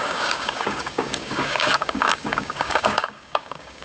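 Handling noise: scattered clicks, taps and light rustling as things are moved about on a tabletop, with a couple of sharper taps about three to three and a half seconds in.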